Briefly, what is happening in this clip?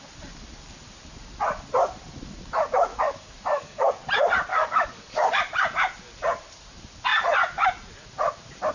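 Terriers barking at a wild boar they are holding at bay.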